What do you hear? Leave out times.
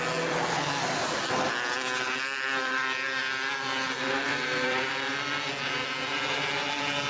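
Several 270cc micro sprint cars racing on a dirt oval, their engines running hard at high revs, the pitch rising and falling as the cars go through the turns and down the straights.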